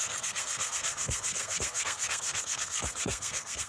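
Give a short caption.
Coarse side of a hand-held foam sanding sponge scrubbed rapidly back and forth over a car hood's painted surface: a fast, gritty rasping as the coarse grit cuts through the paint, with a few dull thumps along the way.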